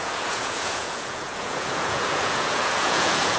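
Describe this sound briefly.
Small waves breaking and washing up a sandy beach.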